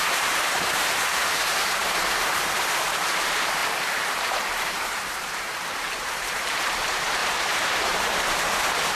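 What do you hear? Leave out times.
Sea waves washing ashore.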